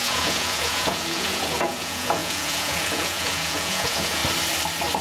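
Chopped tomatoes frying in hot oil with sautéed onions in a pan: a steady, loud sizzle that swells as they are tipped in at the start.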